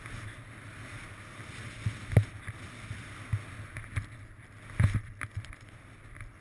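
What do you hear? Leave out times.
Skis swishing and hissing through deep powder snow, with wind buffeting the microphone.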